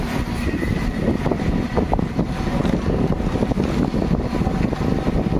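Wind buffeting the microphone while travelling: a dense, steady low rumble with no clear engine note.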